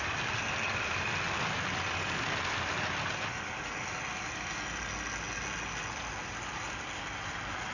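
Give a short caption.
Tri-ang 00 gauge model trains running on the track: a steady whirr from the locomotive's electric motor with the rattle of the coaches' wheels on the rails.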